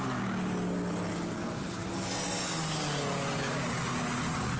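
Several race cars' engines at full throttle passing down the main straight, one after another, the pitch of each falling as it goes by.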